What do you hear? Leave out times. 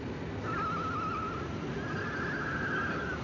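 Steady rush of wind and road and engine noise from a fast-moving car, heard from inside an open car.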